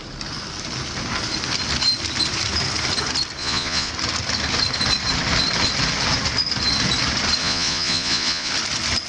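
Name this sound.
toy train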